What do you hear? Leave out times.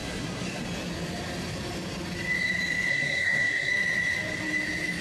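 Covered hopper cars of a freight grain train rolling past close by: a steady rumble of steel wheels on rail, with high-pitched wheel squeal coming and going.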